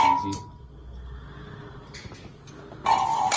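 A square steel electrical box set down by the robot's gripper lands with a metallic clank that rings briefly. Near the end comes a second, louder burst of metal clatter, as the gripper works among the steel boxes.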